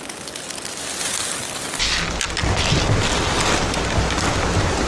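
Dry leaf litter crunching and rustling underfoot, with sharp crackles. From about one and a half seconds in it gets louder, over a low rumble like wind on the microphone.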